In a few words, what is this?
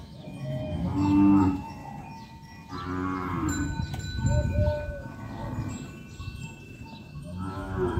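cattle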